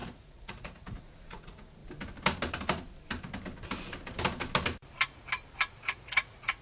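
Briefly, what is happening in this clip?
Fast, irregular typing on a laptop keyboard.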